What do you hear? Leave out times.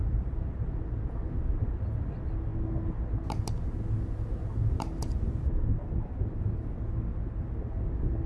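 Steady low road and tyre rumble of a car driving at a constant speed.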